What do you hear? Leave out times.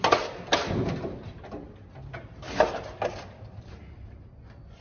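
Short scrapes and knocks of a steel finishing trowel working joint compound on a drywall ceiling, spaced irregularly.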